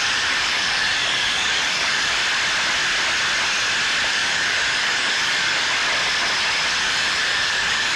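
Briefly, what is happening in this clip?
Steady hissing run noise of an electric RC drift car picked up by its onboard camera: drivetrain and tyres on a rubber court surface, with a faint high whine rising and falling now and then.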